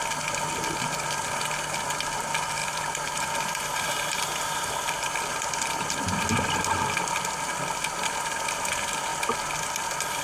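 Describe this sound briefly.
Underwater sound on a coral reef.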